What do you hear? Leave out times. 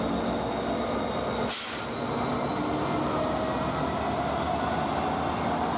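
Commuter trains running through a station: a diesel locomotive's engine and its wheels on the rails make a steady rumble with several held tones.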